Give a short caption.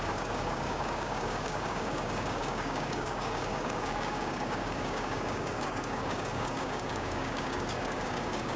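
1966 LeBlond 1610 Servo Shift heavy-duty engine lathe running under its 20 HP motor drive, with the spindle turning and the carriage on a slow power feed. It makes a loud, steady drone of motor and headstock gearing with a low hum, unchanging throughout.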